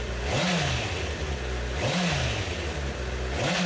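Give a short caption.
Honda CBR1000RR Fireblade's inline-four engine idling just after start-up.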